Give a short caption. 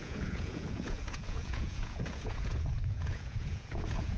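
Mountain bike riding down a rough dirt trail: a steady wind rumble on the microphone with frequent knocks and rattles from the bike going over the ground.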